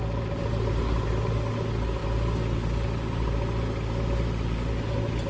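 Diesel engine of a backhoe loader or tractor running steadily at constant speed, without revving.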